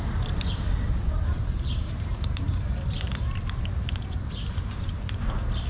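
Cats and kittens crunching dry kibble, a flurry of sharp crunches and clicks mostly between about one and a half and five seconds in. Short bird chirps come about once a second over a low steady rumble.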